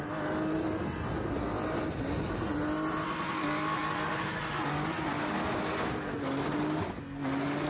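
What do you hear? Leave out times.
Box-shape BMW 3 Series spinning, its engine held high in the revs with small rises and dips and its rear tyres squealing continuously as they spin against the tarmac.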